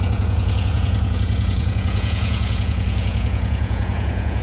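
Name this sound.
diesel locomotive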